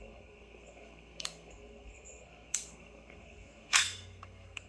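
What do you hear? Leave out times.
Sharp metallic clacks from a WE T-Rex Hi-Capa 5.1 gas blowback airsoft pistol as its slide and hammer are worked by hand. The pistol has just been fitted with 150% recoil and hammer springs and a stainless hammer protection pad.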